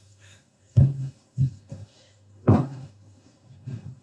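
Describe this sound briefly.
Wooden rolling pin rolling out dough on a wooden pastry board.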